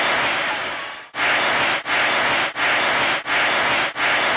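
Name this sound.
static noise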